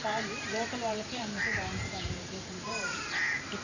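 Crows cawing several times in the background, short harsh calls a second or two apart, the loudest near the middle and near the end, over a man talking.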